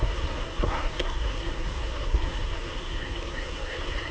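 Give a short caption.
Steady low rumble of wind and water around a bass boat.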